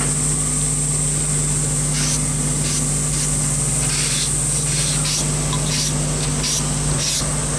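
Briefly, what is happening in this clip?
Cloth pad charged with shellac rubbed over a wooden stand in irregular short strokes, over a steady hum.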